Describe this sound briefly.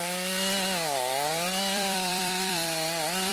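STIHL MS 500i two-stroke chainsaw at full throttle sawing through a fir trunk, its pitch dipping and recovering as the chain bogs under load.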